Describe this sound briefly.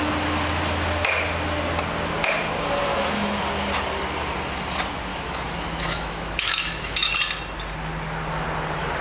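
Hammer blows breaking up a porcelain sink: irregular sharp knocks and cracks with clinking shards, over a steady low hum.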